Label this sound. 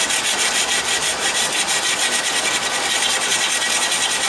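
toothbrush scrubbing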